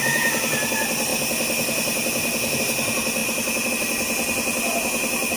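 An engine or motor running steadily at constant speed, with a fast, even pulse and a steady whine over it.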